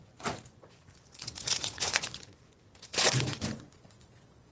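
Foil trading-card pack wrapper crinkling and tearing as it is torn open by hand, in three short bursts.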